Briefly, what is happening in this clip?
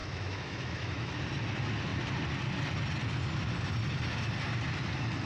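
Freight train of tank wagons rolling past close by.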